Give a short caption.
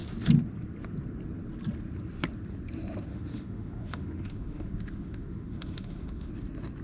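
A person eating, with chewing and small crinkles and clicks from handling a foil tray and paper towel, over a steady low outdoor rumble.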